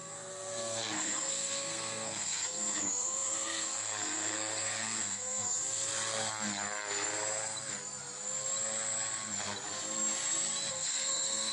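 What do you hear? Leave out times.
Blade 450X electric RC helicopter in 3D flight: a steady high whine from its brushless motor and rotor blades, the pitch dipping and rising as the load changes.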